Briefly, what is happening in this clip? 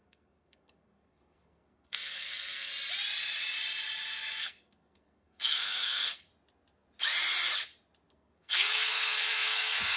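Hitachi WH 14DBAL cordless impact driver's motor whining in about a dozen short trigger bursts, its pitch shifting with trigger pressure. It is being test-run free in the hand after restoration, powered by a rebuilt 4S 16.8 V battery pack.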